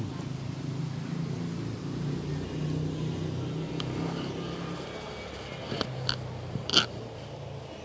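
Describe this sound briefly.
A steady low engine hum runs throughout.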